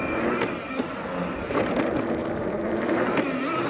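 Nireeka Mega electric bike riding on a dirt track, its motor whine rising and falling with the throttle over tyre noise, with a few sharp knocks.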